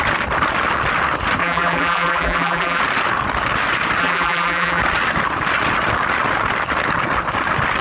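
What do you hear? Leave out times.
Wind rushing over the microphone of a camera on a moving motorcycle, swelling and easing in gusts, with road noise underneath.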